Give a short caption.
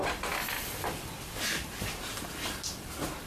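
Scattered light clicks, taps and clinks of a laptop and things on a table being handled, over faint room noise.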